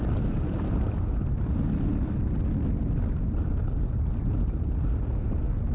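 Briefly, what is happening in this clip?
Loud, steady wind rushing over a camera microphone mounted on a hang glider in flight, with low buffeting from the airflow at flying speed.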